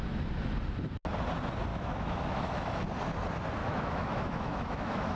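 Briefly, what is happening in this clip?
Steady rumble of jet airliner engines around the airfield, mixed with wind buffeting the microphone.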